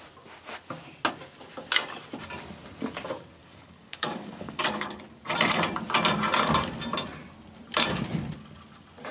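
Gas control valve being screwed into a water heater tank on Teflon-taped threads, grinding and creaking in irregular bursts as it is turned in stages, with small clicks and knocks from the handling.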